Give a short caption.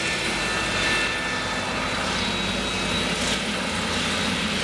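Claas Jaguar 970 forage harvester chopping maize, its MAN V8 engine running steadily under load, with a tractor hauling the silage trailer alongside.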